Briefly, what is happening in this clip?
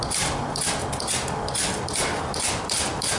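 Ferrocerium (ferro) rod scraped with a small knife blade, a run of short, sharp rasping strikes throwing sparks into a bird-nest tinder bundle.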